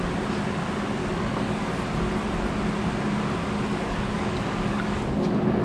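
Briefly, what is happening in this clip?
Steady machine hum, a constant low drone under an even rushing noise, like a running fan or ventilation unit.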